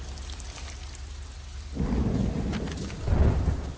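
Steady rain with rolling thunder: a low rumble swells about two seconds in and peaks again near the end.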